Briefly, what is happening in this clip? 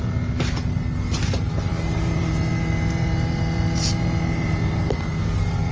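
2018 Toyota C-HR's EVAP leak-check pump buzzing steadily with the engine off and the key out. This is the car's normal evaporative-emissions leak test, not a fuel-pump fault.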